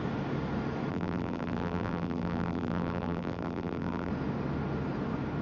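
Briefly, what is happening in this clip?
Steady road traffic noise.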